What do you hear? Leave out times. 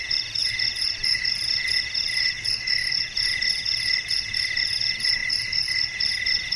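Chorus of night insects trilling at several pitches throughout.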